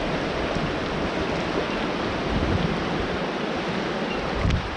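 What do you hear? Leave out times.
Steady rushing of a glacial river running past.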